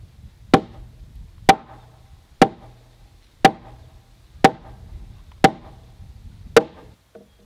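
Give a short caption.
A framing chisel cutting a mortise in a squared timber. It starts with quick, rapid crackling cuts and scraping through the wood fibres.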